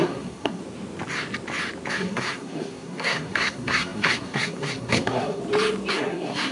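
Paintbrush scratching and dabbing on a stretched canvas in quick, faint, repeated strokes, coming several a second about halfway through.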